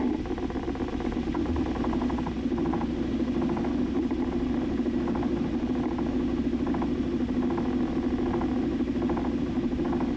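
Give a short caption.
Small sailboat's auxiliary engine running steadily while the boat is under way, with a faint fast rhythmic pulse.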